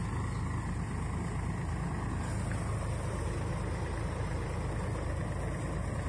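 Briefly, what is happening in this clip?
Tractor engine running steadily under load, driving a paddy thresher as rice sheaves are fed into its drum. A continuous low drone with a dense rushing noise over it.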